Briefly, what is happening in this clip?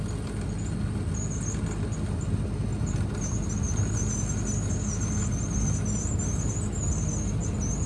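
Poultry-shed manure conveyor belt running and dropping muck off its chute into a trailer: a steady low machine hum.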